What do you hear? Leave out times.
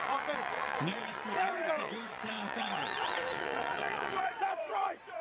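Football crowd chattering: many voices talking at once in the stands, with no single voice clear.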